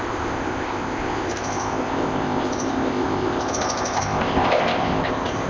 Soundscapes > Urban
Quai de L'agly haut d'escalier vers l'Algy MS Raw - 2025 04 02 08h35 Rivesaltes
Subject : Ambience recording from the top of the stairs at Quai de L'algy. Facing the river. Date YMD : 2025 04 02 Location : Rivesaltes 66600 Pyrénées-Orientales, Occitanie, France. Hardware : Zoom H2N MS RAW mode. Weather : Grey Sky, Little to no wind. Processing : Trimmed and Normalized in Audacity.